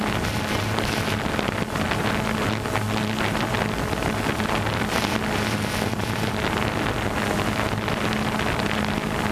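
A motor running steadily with a low, even drone, mixed with wind buffeting the microphone.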